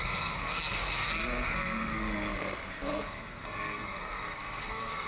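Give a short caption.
Kawasaki KX125 two-stroke motocross bike engine under throttle, its pitch climbing and dropping in steps as the rider works through the gears.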